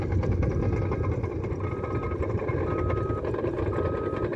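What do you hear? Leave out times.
Caterpillar D5 crawler dozer's diesel engine running steadily under load while levelling the ground.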